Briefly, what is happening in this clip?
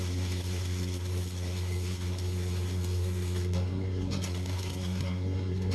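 Self-shielded flux-cored arc welding with Lincoln Innershield NR-305 5/64-inch wire at 28.8 volts.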